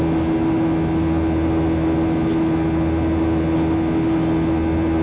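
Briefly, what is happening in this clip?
Boeing 737-800's CFM56-7B turbofan engines heard loudly from inside the cabin during the climb after take-off: a steady mid-pitched engine tone over a constant rush.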